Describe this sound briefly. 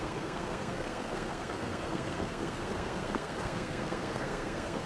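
Heavy downpour falling steadily: a dense, even hiss of rain.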